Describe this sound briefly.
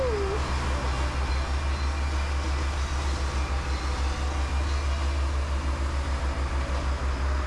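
Sportfishing boat's inboard engines running steadily at cruising speed: a loud, even low drone, heard from inside the boat's cabin, with a hiss of wind and water over it.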